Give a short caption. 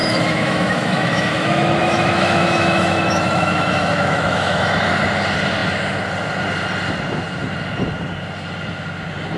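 Deutz-Fahr 9340 TTV tractor's 7.8-litre six-cylinder turbodiesel working under load as it pulls a high-speed disc through the soil. It is a steady engine sound with pitched tones that drift slowly up and down, and it fades as the tractor moves away.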